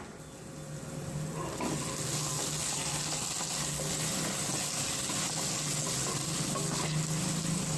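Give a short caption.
Chopped onion and tomato masala sizzling in oil in a non-stick pan, stirred and scraped with a wooden spatula.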